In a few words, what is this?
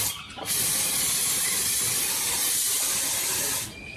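spray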